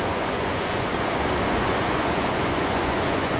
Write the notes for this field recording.
Next to the cave, In the road, Traffic Sound, sound of the waves, Zoom H2n MS +XY